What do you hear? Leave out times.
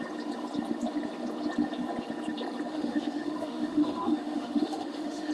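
Thermomix thermo cooker blending cheesecake batter at speed 5: a steady motor whine over the churning of the batter in the bowl.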